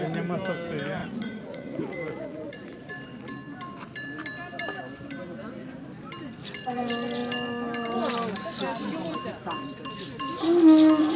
Lithuania, Kernave, Festival of Experimental Archaeology
18th International Festival of Experimental Archaeology „DAYS OF LIVE ARCHAEOLOGY IN KERNAVĖ“, walk through the site